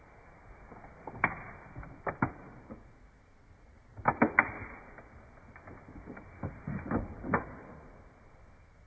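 Plastic Power Rangers Power Morpher toy being handled: scattered sharp clicks and knocks, in small groups of two or three.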